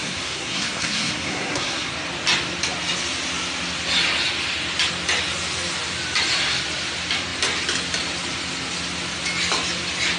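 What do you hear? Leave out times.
A steel ladle scraping and knocking on a large flat iron tawa as pav bhaji (boiled potatoes, peas and tomato masala) is stirred and mashed, with many quick strokes over steady sizzling. A low hum runs underneath.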